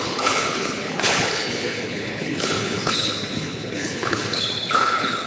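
Pickleball rally: paddles striking a hard plastic pickleball in a string of sharp hits, mixed with brief high squeaks of sneakers on the hardwood court.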